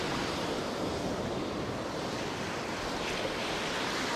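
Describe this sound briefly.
Ocean surf breaking and washing in foam close by, a steady rushing with slight swells, with wind on the microphone.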